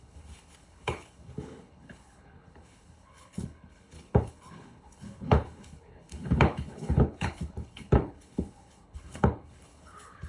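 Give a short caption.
Hands kneading and pressing date paste in a ceramic bowl, the bowl knocking irregularly against the countertop.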